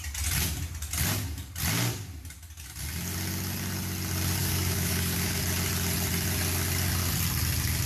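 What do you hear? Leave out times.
Freshly rebuilt air-cooled Porsche 911 flat-six, enlarged from a 3.0 SC to 3.5 litres and fed by individual throttle bodies, firing up with a few sharp blips before settling into a steady idle.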